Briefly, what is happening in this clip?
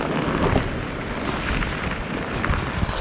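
Motorcycle on the move, with heavy wind noise on the microphone.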